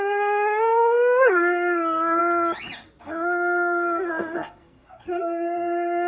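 Borzoi howling: three long, held howls with short breaks between them, the first bending sharply up in pitch and then dropping about a second in.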